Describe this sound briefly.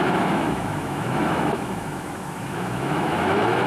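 First-generation Mitsubishi Pajero engine heard from outside the vehicle.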